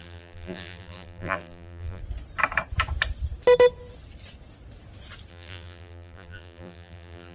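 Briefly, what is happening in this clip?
Scattered knocks and clatter of a bowl and kitchen utensils during hand food preparation.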